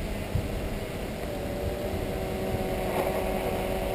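UP Air One quadcopter's propellers humming faintly in the distance as it flies high up, with a few steady tones coming in about one and a half seconds in over a low hiss.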